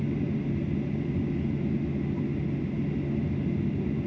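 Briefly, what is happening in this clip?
Cabin noise inside an airliner taxiing toward take-off: a steady low rumble from the idling engines and rolling wheels, with a thin steady high whine over it.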